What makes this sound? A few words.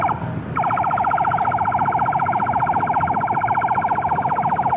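police siren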